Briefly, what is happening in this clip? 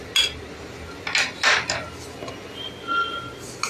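A metal spoon clinking and scraping against a plastic bowl and a stainless-steel mixer-grinder jar as chopped strawberries are tipped in, a few separate clinks.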